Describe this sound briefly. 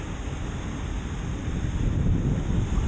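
Water rushing and sloshing as an inner tube slides down a spiralling waterslide flume.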